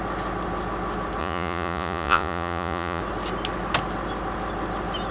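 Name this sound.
engine hum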